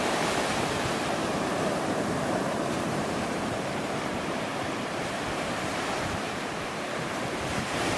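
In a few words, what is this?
ocean surf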